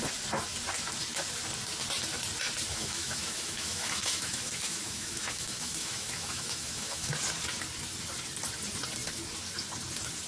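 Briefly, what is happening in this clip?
Gizzards frying in hot oil in a nonstick wok, sizzling with frequent sharp crackles and pops while a spatula stirs them and lifts them out.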